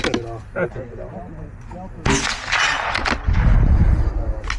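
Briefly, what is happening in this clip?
Bolt of a scoped bolt-action precision rifle worked with short metallic clicks.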